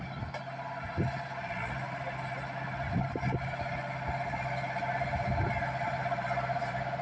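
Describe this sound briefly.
D20P mini crawler bulldozer's diesel engine running steadily under load as it pushes mud.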